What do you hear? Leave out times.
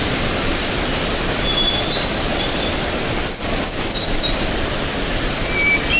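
Field recording of wild songbirds singing.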